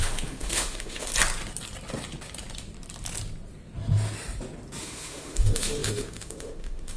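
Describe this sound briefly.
Plastic cello-wrapped Prizm basketball card pack being crinkled and torn open by hand, a run of short, sharp wrapper crackles.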